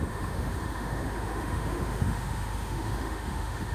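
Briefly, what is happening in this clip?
A vehicle engine running steadily at low speed, with wind rumbling on the microphone.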